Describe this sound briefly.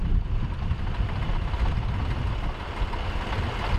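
Bukh Juno tractor's diesel engine running steadily under load as it pulls a mounted plough through the soil.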